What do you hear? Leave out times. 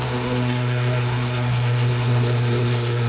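Brent electric potter's wheel running with a steady motor hum while wet hands shape a spinning clay cylinder.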